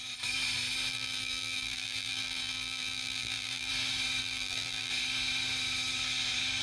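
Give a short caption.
Small battery-powered portable blender running, blending milk.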